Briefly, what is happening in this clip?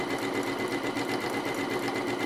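Domestic sewing machine running steadily, its needle stitching rapidly through hooped fabric in free-motion embroidery, filling in an area with dense stitches. A steady motor whine sits under the fast, even needle strokes.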